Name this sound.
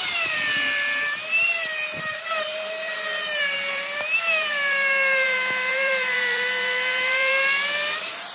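router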